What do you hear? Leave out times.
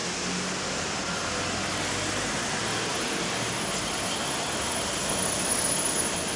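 Steady road-traffic noise from a queue of cars, an even rumble and hiss with no single event standing out.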